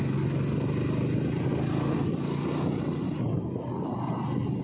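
Motorcycle engine running steadily at cruising speed, a constant low hum, with a rushing noise of wind and road on the moving bike.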